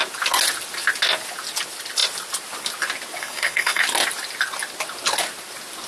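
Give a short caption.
A Jack Russell terrier eating dry kibble from a bowl.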